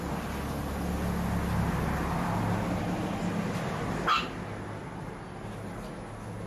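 A dog gives a single short bark about four seconds in, over a low steady hum and a broad rush of background noise that swells and fades.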